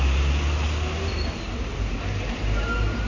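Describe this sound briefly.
Street traffic.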